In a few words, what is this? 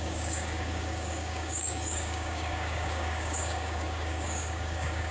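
bird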